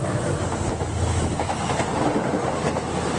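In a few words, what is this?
passing train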